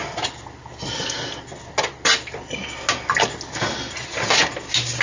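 Scattered light clinks, taps and scrapes of a utensil against a cooking pot while cream is added to the soup.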